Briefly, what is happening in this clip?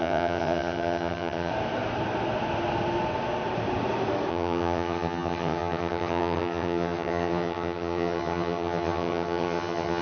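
JR Keihin-Tohoku Line electric commuter train pulling out and accelerating past along the platform: the traction motors' whine rises slowly in pitch over steady wheel-on-rail rumble.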